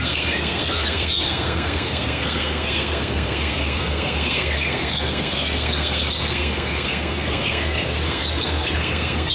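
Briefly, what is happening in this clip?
Outdoor ambience.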